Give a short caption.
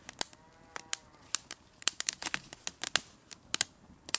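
Split kindling sticks crackling and snapping as they catch fire in a small folding steel wood stove. There are many sharp, irregular pops throughout.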